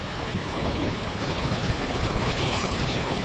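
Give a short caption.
Steady rushing noise of wind on the microphone mixed with road traffic.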